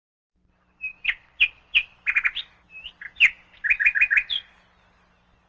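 A bird chirping: a string of sharp chirps, short quick trills and little upward glides, starting about a second in and stopping about four and a half seconds in.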